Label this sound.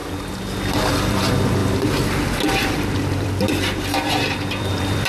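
stirring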